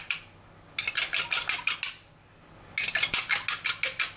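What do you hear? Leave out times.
A fork beating an egg in a small bowl.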